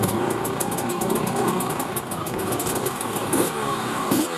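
Husqvarna TE300i's single-cylinder two-stroke engine running at idle, then blipped on the throttle a couple of times near the end, the pitch rising and sliding back down after each blip.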